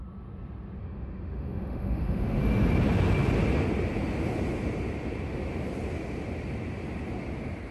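Hokuriku Shinkansen E7/W7-series train passing through the station at speed without stopping: a rush of air and wheel noise builds, peaks about two and a half to three and a half seconds in with a brief high whine, then holds steady as the cars go by and eases near the end.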